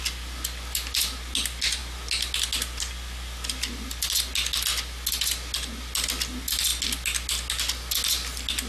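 Typing on a computer keyboard: irregular keystroke clicks in short runs, with a brief pause around three seconds in.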